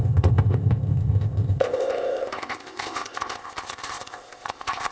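A 3/8-inch ratchet with a 10 mm socket clicking in quick runs as the speaker's mounting screws are driven in. A steady low hum fills roughly the first two seconds, and the clicking fills the second half.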